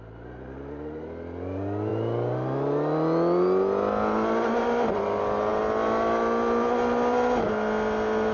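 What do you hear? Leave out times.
Kawasaki Ninja 1000SX's inline-four engine through a full Akrapovic header-and-silencer exhaust with the dB killer fitted, heard from the rider's seat.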